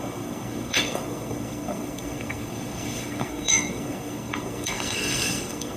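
A plastic baby spoon tapping and clinking against a plastic feeding bowl: a few sharp knocks, the loudest about three and a half seconds in with a brief ring.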